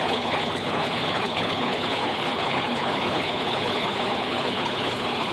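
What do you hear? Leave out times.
John Deere 4020 tractor's six-cylinder engine running steadily under load while driving a 1408 rotary cutter through grass, heard from the operator's seat.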